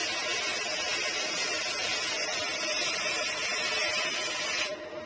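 Gasless flux-cored MIG welding arc from a Vector MIG-145 welder crackling and hissing steadily, then cutting off abruptly about five seconds in as the arc stops. A steady hum remains.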